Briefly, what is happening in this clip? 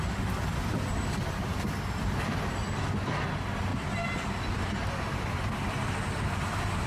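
Hong Kong double-decker tram running along its tracks, heard from the upper deck: a steady low rumble of motor and wheels on rail.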